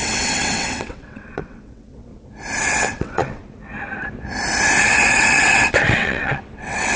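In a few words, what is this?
blowing through straw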